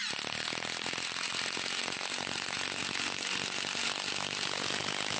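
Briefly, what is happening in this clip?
Two cordless impact drivers hammering rapidly together as they drive long hex lag screws into hardwood.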